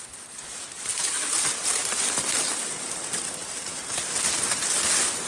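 Dry cattail stalks and reeds rustling and crackling as a cattail head is worked off its stalk, with scattered clicks and one sharp click about two and a half seconds in.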